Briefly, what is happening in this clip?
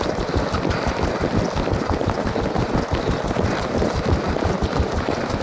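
Footsteps crunching on a snow-covered path at a steady walking pace.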